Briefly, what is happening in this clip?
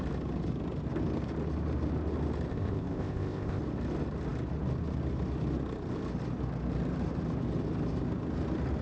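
Tracked armoured infantry vehicle driving at steady speed, heard from on top of its hull: loud, continuous engine and running-gear noise with a low drone that swells and eases slightly.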